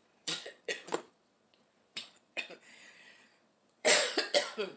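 A woman coughing into her hand: a few short coughs early, then a louder run of about three coughs near the end.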